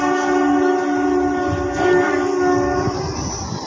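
A long, steady horn blast of two tones sounding together, as loud as the speech around it, which stops about three and a half seconds in.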